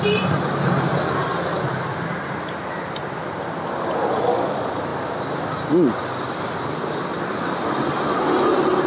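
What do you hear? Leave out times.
Passing road traffic.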